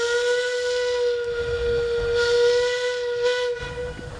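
Small steam tank locomotive's whistle giving one long, steady blast that cuts off about four seconds in, over the hiss of steam. After it stops, the low running sound of the approaching engine remains.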